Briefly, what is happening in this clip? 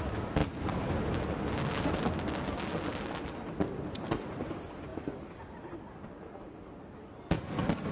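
Aerial fireworks shells bursting in a continuous rolling rumble.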